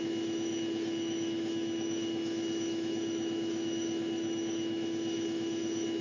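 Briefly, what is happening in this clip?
Wood lathe running steadily with a constant hum while a paper towel is pressed against the spinning lacquered platter.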